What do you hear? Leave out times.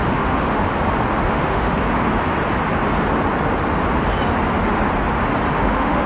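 Steady, even wash of distant road traffic, with no single vehicle standing out.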